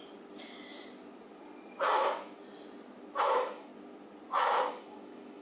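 A woman's forceful breaths under exertion while pressing dumbbells overhead: three loud short exhalations from about one and a half seconds in, roughly a second apart, then a softer one near the end.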